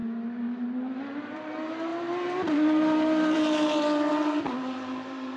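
Audi R8 race car's engine accelerating past on a track: the pitch climbs, then drops at two upshifts, a little over two seconds in and about four and a half seconds in. It is loudest as the car goes by, then fades.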